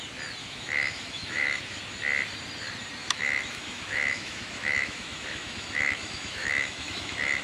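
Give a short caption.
A frog croaking in a flooded paddy field.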